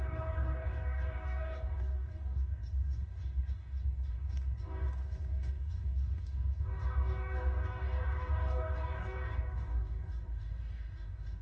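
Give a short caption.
Diesel locomotive air horn sounding for a grade crossing.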